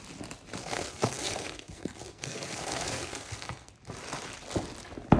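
Packaging crinkling and rustling as a diamond-painting kit is handled and unwrapped, with small clicks throughout and one sharp tap about five seconds in.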